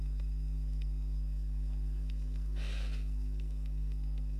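Steady low electrical hum with faint, scattered small clicks of handling, and a brief hiss about three seconds in.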